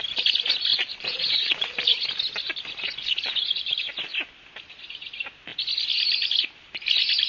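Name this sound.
black stork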